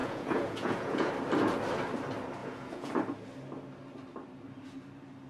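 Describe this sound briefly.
Gondola cabin of the Millennium Cross cable car rolling out of the bottom station.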